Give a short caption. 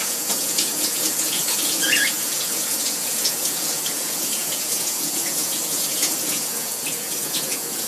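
Water from a shower running steadily.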